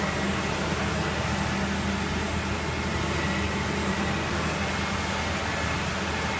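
Steady low hum and hiss of running machinery in a winery's stainless-steel tank hall.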